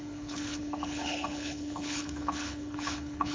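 Round of flatbread dough cooking on a lightly oiled pan: faint crackling, with small scattered ticks, over a steady hum.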